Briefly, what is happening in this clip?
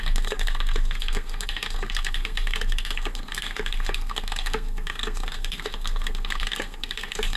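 Continuous fast typing on a Raine 40% mechanical keyboard with carbon fiber plate, Gateron Giants switches (lubed, with switch films) and JTK Raindrop keycaps: a steady stream of keystroke clacks.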